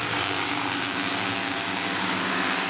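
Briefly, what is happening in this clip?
Crosscar racing engines running hard as the small off-road buggies race on a dirt track, more than one engine heard at once.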